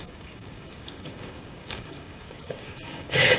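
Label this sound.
hands shaping food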